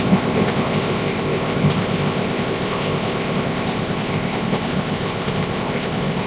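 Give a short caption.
White water of a mountain stream cascading over boulders: a loud, steady rushing and splashing.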